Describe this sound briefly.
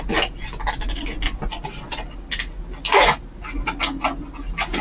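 Small scissors making short, irregular snips through paper as a printed flower is fussy-cut.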